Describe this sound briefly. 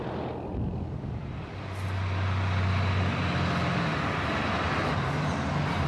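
Heavy vehicle engine running with a steady low rumble.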